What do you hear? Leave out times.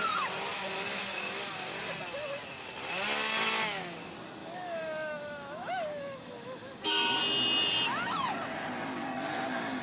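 Chainsaw engine revving in repeated bursts.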